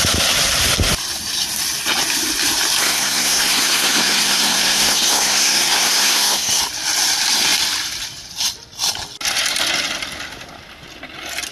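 Dry branches dragged over dry grass and fallen leaves, a steady rustling scrape, with wind buffeting the microphone at first. There are a few sharp cracks of dry wood about halfway through, then it goes quieter.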